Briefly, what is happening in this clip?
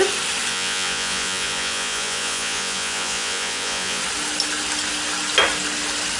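Chicken pieces and onions frying in coconut oil in a nonstick pan, giving a steady sizzle.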